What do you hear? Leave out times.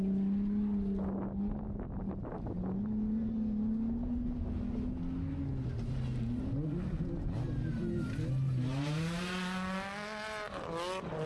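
Off-road competition vehicles' engines revving on a dirt course.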